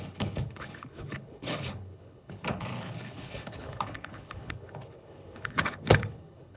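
Handling noise: irregular clicks, knocks and rustles as clear plastic containers and their lids are moved about and a terrarium is handled. The loudest pair of knocks comes about six seconds in.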